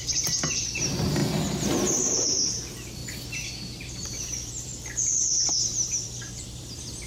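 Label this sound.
hand mixer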